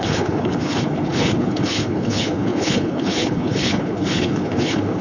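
Copper-bristle brush scrubbing grime off the crankcase of a 1958 Harley-Davidson Sportster engine around the cylinder base. It goes in quick back-and-forth strokes, about two a second, and stops about four and a half seconds in.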